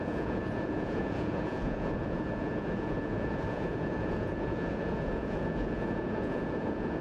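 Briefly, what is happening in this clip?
Steady running noise inside the passenger car of an ET2M electric multiple unit travelling at speed: wheels on rails with a constant high whine over it.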